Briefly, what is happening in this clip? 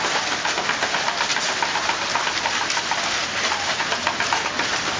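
Steady patter of a mass of marathon runners' footsteps on wet pavement, with discarded plastic drink cups crackling underfoot.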